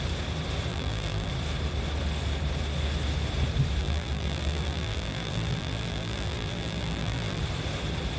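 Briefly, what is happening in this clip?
Steady car-interior driving noise in heavy rain: a low engine and road rumble, with water on the windscreen as the wipers sweep. A few sharp clicks come through.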